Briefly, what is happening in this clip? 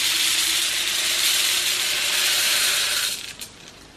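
Scent booster beads poured from a carton into a plastic bottle.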